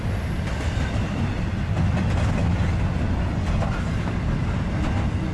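Intermodal freight train cars rolling past: a steady low rumble of wheels on rail with a few faint clicks of wheels over rail joints.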